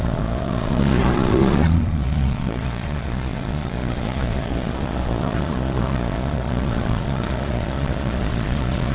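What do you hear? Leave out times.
Honda Rancher ATV's single-cylinder engine pulling away from a stop and running steadily at riding speed along a dirt trail.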